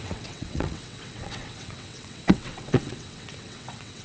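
Footsteps on a hard floor in a quiet hall: faint steps, then two sharper steps about half a second apart past the middle.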